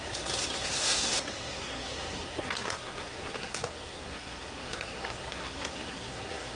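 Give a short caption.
Hands putting together a ramen salad in a bowl.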